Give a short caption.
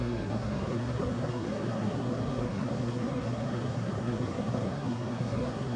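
A brazing torch's flame running steadily as it heats the copper line joints on a refrigeration compressor to unsweat them, over a steady low hum.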